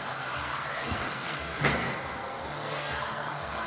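Electric RC off-road buggy's motor whining, the pitch rising and falling as it is throttled on and off around the track, with a single sharp knock about one and a half seconds in.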